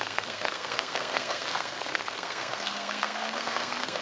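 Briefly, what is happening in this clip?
Water splashing and sloshing in a pool as a polar bear wrestles a floating blue plastic drum, a steady dense splashing with scattered small knocks and slaps.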